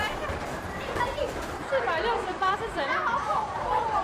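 Young women's excited speech and chatter, several voices overlapping, over the background din of an arcade.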